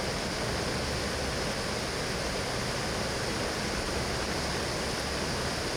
Soundscapes > Nature
RAINVege Summer Rain On Balcony GILLE GRAZ ReynoldsType4 Binaural 48-24
ambisonics, binaural, rain, spatial